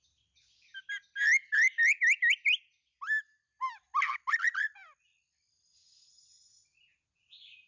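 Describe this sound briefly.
Young white-rumped shama, just out of its spotted juvenile plumage, singing in two bouts of rapid, stuttering notes.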